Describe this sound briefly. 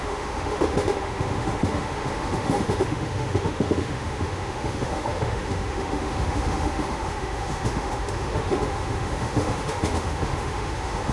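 Passenger train running at speed, heard from outside the coach window or door: a steady rumble of wheels on rail with a constant high hum and irregular clicks and knocks as the wheels pass over the rails.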